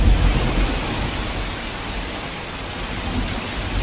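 Rain falling steadily on wet pavement, with a low rumble underneath.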